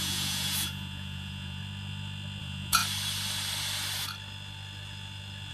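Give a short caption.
Hermetic refrigerator compressor running as a vacuum pump at its maximum vacuum, humming very quietly and steadily.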